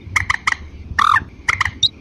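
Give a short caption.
Looped bird-lure recording of rail calls, sintar mixed with mandar.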